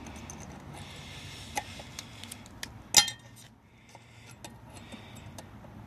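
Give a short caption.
Pliers tapping a metal locking-tab washer tab into place on an outboard propeller nut: a series of sharp metallic clinks in irregular clusters.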